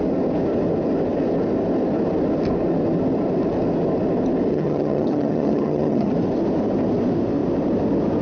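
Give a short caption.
Tosaden streetcar running at speed, heard from inside the car.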